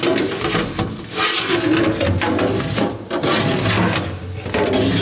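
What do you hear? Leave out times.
Fridge-freezer being handled.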